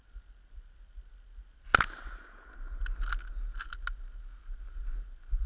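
A single rifle shot with a short echo through the woods, followed about a second later by a few quick sharp clicks.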